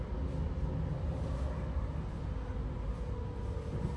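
TriMet MAX Siemens S70 light rail train running between stations, heard from inside the car: a steady low rumble of wheels on the track with a faint steady motor whine.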